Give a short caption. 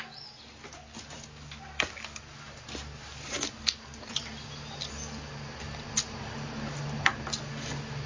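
Close-miked eating sounds: scattered sharp mouth clicks and smacks while chewing braised carp.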